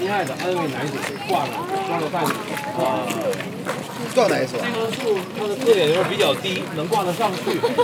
Frederiksberg, Denmark - The Suttetræ dummy tree
This is a tree called Suttetræ. It's very common in the Danish culture. This is a special place where 3 year olds give up their dummies on graduating to kindergarten from babyhood at the day nursery. A lot of dummies are hanging on the branches. When we were near the tree, a group of Asian tourists came, having a very quick look, and went to the next spot.